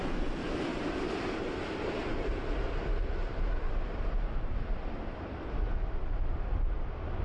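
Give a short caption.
Airbus A380 on low final approach.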